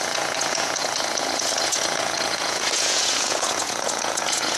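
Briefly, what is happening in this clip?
A kitten sucking on a person's finger.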